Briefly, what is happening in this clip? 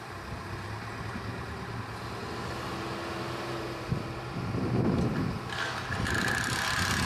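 Engines running: a steady engine hum.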